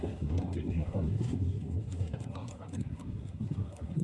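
Irregular low knocking and rumble around a wooden fishing boat on open sea, water slapping the hull, with a sharp knock at the very start and muffled voices mixed in.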